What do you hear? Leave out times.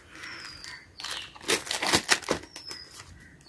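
A phone cover being pressed and snapped onto a Realme C53 smartphone.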